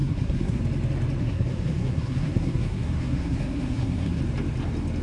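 1980 Chevrolet El Camino's swapped-in dual-carburetor engine running steadily at low revs, a deep, even sound.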